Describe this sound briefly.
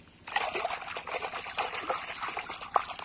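Water splashing and sloshing as a hand swishes a small plastic toy giraffe back and forth through muddy water to wash the mud off.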